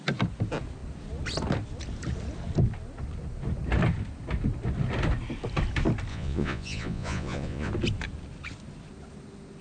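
Knocks, thumps and scraping against a plastic fishing kayak as a gaff is taken up and handled, with a halibut at the side, over a low rumble of handling noise. The sharpest knock comes about three seconds in.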